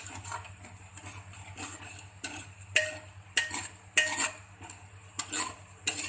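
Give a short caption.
A metal spoon scraping and clinking irregularly against a hammered metal pot as ginger-garlic-chilli paste is stirred constantly in ghee, with a faint sizzle of the paste frying underneath.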